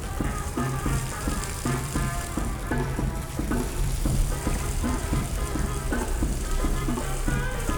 Plaza el Descanso, Valparaíso, Chile - a woman cleans the place
Two women are cleaning up the place after the weekend. The party people at night have left tons of waste, which is a constant source of annoyance to neigbours and the school nearby, who try to keep the place in a good shape.
Región de Valparaíso, Chile, 29 November, ~15:00